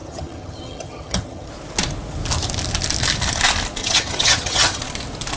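A few light clicks, then a plastic trading-card pack wrapper being torn open and crinkled from about two and a half seconds in. All of it is faint.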